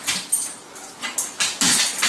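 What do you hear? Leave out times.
Great Pyrenees dogs play-wrestling: irregular scuffling and paws scrabbling on the floor.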